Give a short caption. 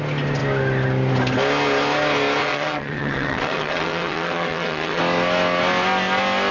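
Car engine heard from inside the cabin while driven hard through an autocross course: it revs up and falls back again and again under hard acceleration, lifts and braking, with the tyres squealing at times.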